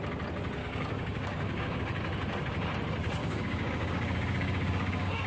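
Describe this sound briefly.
Auto-rickshaw's small engine running steadily as it drives, heard from inside the open cabin.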